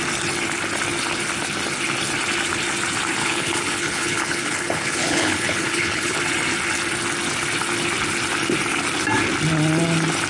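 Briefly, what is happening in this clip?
A pot of vegetable stew bubbling and sizzling on a gas stove.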